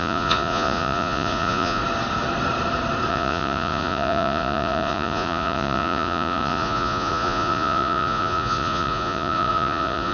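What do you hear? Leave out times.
Running noise inside an N700-series Shinkansen car while the train moves: a steady rumble and hiss with a high whine held over it, and a few faint clicks.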